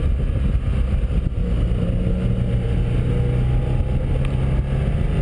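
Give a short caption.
BMW R1200R's flat-twin boxer engine running under way, its pitch rising and falling with the throttle through the bends, under a steady rush of wind on the microphone.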